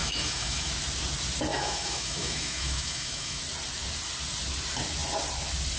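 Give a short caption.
Chopped onions and tomato paste sizzling steadily in oil in a stainless steel frying pan while being stirred.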